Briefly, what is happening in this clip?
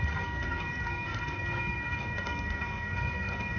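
Railroad crossing warning bell ringing steadily over the low rumble of slow-rolling autorack freight cars, which come to a stop at the crossing.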